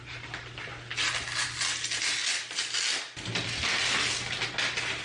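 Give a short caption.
Peel-and-stick vinyl wallpaper crinkling and rasping in irregular strokes as a strip is handled, pulled and smoothed onto the wall, over a steady low hum.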